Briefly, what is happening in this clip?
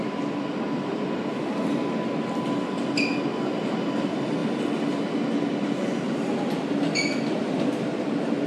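Inside an R143 subway car, the train running with its steady rumble and motor hum, pulling past a station platform.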